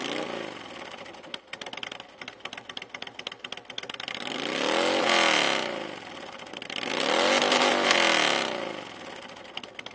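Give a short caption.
2007 Honda VTX1300 V-twin with straight-cut Vance & Hines exhaust pipes starting up.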